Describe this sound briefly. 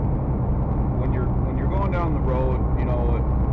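Steady low drone of a semi truck's engine and road noise heard inside the moving cab.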